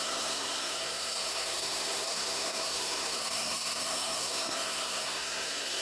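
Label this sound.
spot cleaner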